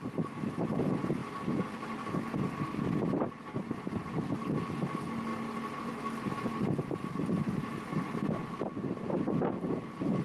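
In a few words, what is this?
truck engine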